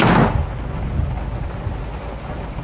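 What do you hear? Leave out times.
A door being handled and shut: a few knocks.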